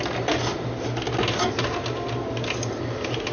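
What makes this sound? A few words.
circuit board handling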